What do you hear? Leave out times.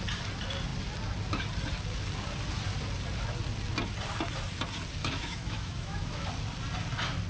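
Stir-frying on a large, wide steel wok: a steady sizzle of noodles and bean sprouts, with a metal spatula scraping and clinking against the pan at irregular moments. A steady low hum runs underneath.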